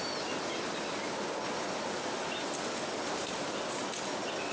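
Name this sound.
bird chirps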